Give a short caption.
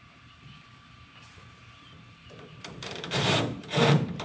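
Plastic and metal clattering and scraping as an aftermarket mesh grille is handled and worked into place on a pickup's front end.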